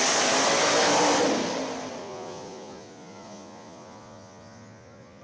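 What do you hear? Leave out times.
Two small-tire drag cars launching side by side and accelerating hard down the strip.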